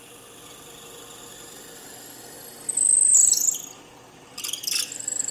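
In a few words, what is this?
drill press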